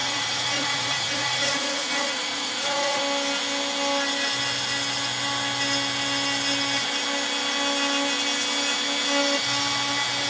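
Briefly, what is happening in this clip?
Bosch Colt palm router spinning a 1/8-inch single-flute end mill on a Probotix X90 CNC router, steadily cutting a pocket in scrap shelving board.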